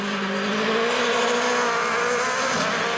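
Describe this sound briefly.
Rally car's engine revving hard on a gravel stage, growing louder as it approaches and passes. The note is broken briefly several times by gear changes and the pitch drops after the pass.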